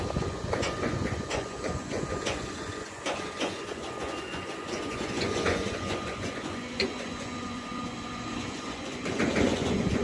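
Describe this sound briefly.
Freight train of container and tank-container wagons rolling past slowly as it departs, with wheels clicking and clanking over the rail joints.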